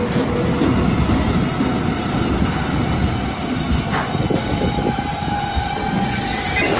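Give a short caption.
A train running past on the line.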